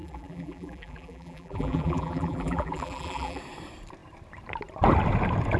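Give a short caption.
Diver breathing through a regulator fed by a surface air compressor, heard underwater.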